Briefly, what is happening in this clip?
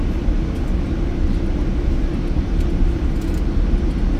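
Jet airliner cabin noise: a loud, steady, low-pitched rush of engine and airflow noise heard from inside the cabin.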